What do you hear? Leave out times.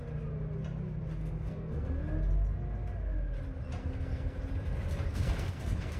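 Scania Citywide LF natural-gas city bus heard from on board: engine rumble and drivetrain whine.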